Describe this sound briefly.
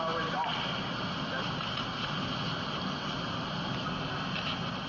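Steady background hum and hiss, with faint, indistinct voices a few times.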